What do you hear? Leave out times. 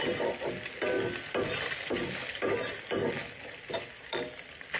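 Eggs frying and sizzling in a stainless steel pan.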